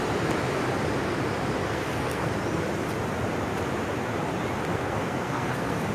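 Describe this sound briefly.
Steady rushing noise of ocean surf breaking on the shore, even and unbroken.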